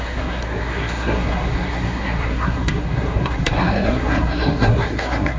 Wende Station, Taipei City - the MRT station
Walking into the MRT station
Please turn up the volume a little. Binaural recordings, Sony PCM D100+ Soundman OKM II